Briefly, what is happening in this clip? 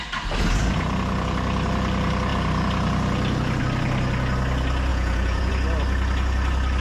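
A few handling clicks and knocks.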